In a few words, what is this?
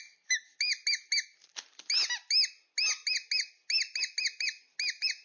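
squeaky toy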